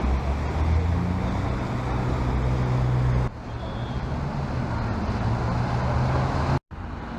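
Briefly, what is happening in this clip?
Fountain jets splashing into a stone basin over steady street traffic.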